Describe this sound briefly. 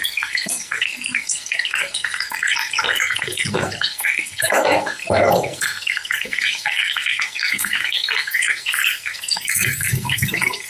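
Chicken pieces sizzling and crackling as they fry in oil in a pan.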